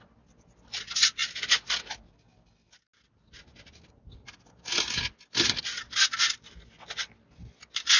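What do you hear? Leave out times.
A pen scratching lines along a steel ruler on a polystyrene foam sheet: short rubbing strokes with pauses between them.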